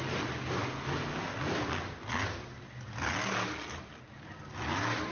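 Monster truck engines revving loud in repeated surges as the trucks drive around a dirt arena, the pitch rising and falling with the throttle.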